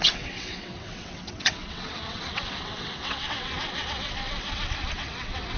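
Baitcasting reel during a cast: two sharp clicks in the first two seconds, then a buzzing whir for a couple of seconds as the spool turns.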